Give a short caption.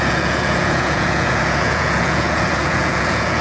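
Farm tractor's diesel engine running steadily under load as it pulls an implement across a field.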